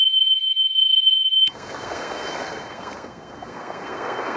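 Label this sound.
sine tone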